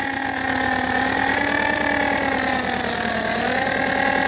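A steady engine-like drone, its pitch wavering slowly up and down, with a fast fine rattle running through it: the vehicle sound that goes with a toy dumper truck being pushed along.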